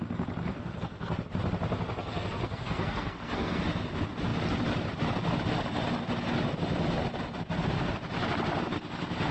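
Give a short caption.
Boeing CH-47 Chinook tandem-rotor helicopter close by, hovering low with its twin turbines and two rotors running. The noise is loud and steady throughout, with a rapid beat from the blades.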